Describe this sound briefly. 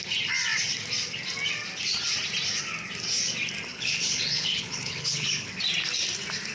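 Small birds chirping with many short, high calls throughout, with occasional light clinks of a tiny metal spoon in a miniature pan.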